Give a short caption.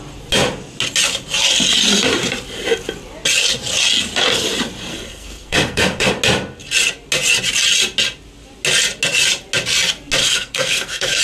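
A ladle scraping and knocking against the sides and bottom of a large aluminium cooking pot as a big batch of biryani rice is turned over and mixed, in irregular strokes with sharp clinks.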